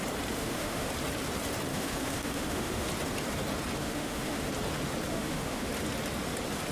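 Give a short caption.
Steady rain falling: an even hiss of rain with many small, sharp drop ticks scattered through it and a few louder ones now and then.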